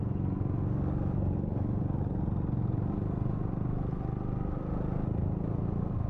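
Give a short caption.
Motorcycle engine running steadily while riding on the road, a dense low rumble throughout.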